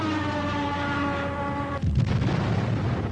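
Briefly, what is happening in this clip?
Aircraft on an old film soundtrack: a drawn-out wail with many overtones, sliding slowly down in pitch.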